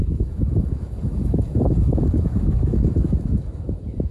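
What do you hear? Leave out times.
Wind buffeting the microphone in gusts.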